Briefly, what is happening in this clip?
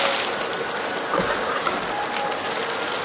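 Clear plastic bag crinkling and rustling in bursts as a cat water fountain is pulled out of it and unwrapped.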